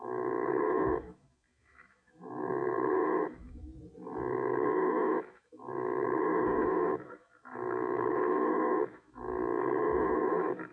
Utena, Lithuania, underwater creature
some underwater creature recorded with hydrophone
10 August 2013